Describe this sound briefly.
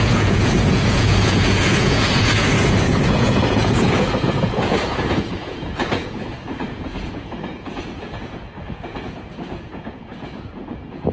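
Container freight train passing close by.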